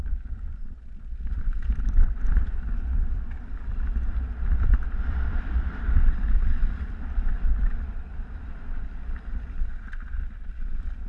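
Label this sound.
wind noise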